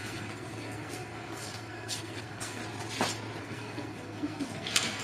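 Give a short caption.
Bossweld 230-amp inverter welder switched on and idling, its cooling fan running with a low, steady hum. A few faint knocks come through.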